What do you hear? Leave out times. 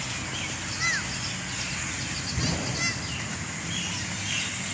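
Birds chirping now and then over a steady outdoor background hiss.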